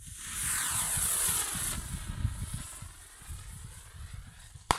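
Firework rocket launching with a loud hiss that fades away as it climbs, then a single sharp bang of its burst near the end.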